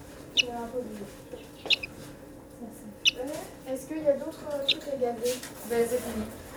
Ottignies-Louvain-la-Neuve, Belgique - Birdsbay, hospital for animals
Birdsbay is a center where is given revalidation to wildlife. It's an hospital for animals. Here, we can hear a lonely greenfinch, mixed in the common sounds of the daily life of the center. Strangely, he's doing the timepiece. But why ?
Ottignies-Louvain-la-Neuve, Belgium, 22 August